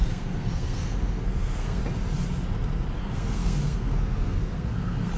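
Lada Niva Travel's four-cylinder petrol engine idling, a steady low rumble.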